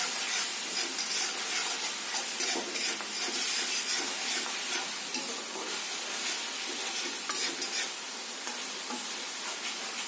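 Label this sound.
frying pan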